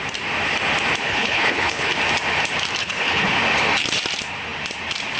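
Running noise inside a moving Gitanjali Express sleeper coach: a steady rumble and rattle, broken by many short clicks and knocks. Over it, a plastic water bottle is handled and pushed into the coach's dustbin, with a sharp knock about three and a half seconds in.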